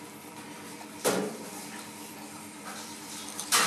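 A filleting knife drawn along a flatfish's backbone to lift a fillet, giving two short scraping strokes, one about a second in and one near the end, over a steady kitchen hum.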